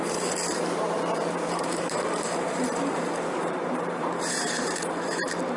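Steady railway-platform background noise with a faint steady hum, two short bursts of hiss and one sharp click about one and a half seconds in.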